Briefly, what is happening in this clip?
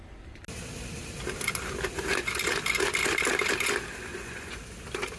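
A car tire rolling slowly over brittle objects, crushing them in a run of sharp cracks and snaps over a low rumble.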